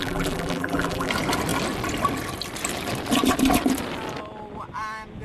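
Heavy wind noise buffeting the microphone of a phone filmed from a moving car: a steady rush with a few stronger gusts about three seconds in. Near the end a voice comes in as the wind drops back.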